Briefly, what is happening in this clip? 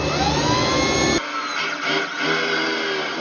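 Cordless drill drilling a pin-alignment hole through a trunk lid hinge.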